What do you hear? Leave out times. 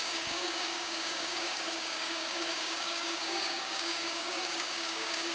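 Steady, loud din of an indoor swimming arena during a race: massed crowd noise echoing in the hall, with scattered sharp claps.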